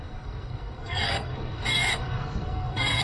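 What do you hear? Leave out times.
MEPS SZ2306 brushless quadcopter motor spun briefly at low throttle from the Betaflight motors tab, with a loose, unbolted propeller resting on it, giving three short rasping bursts. This is a motor direction test, and the motor is turning the wrong way.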